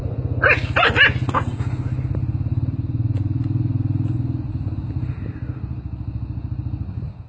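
A small puppy yapping, four or five quick high barks about half a second in, over a steady low rumble that stops about seven seconds in.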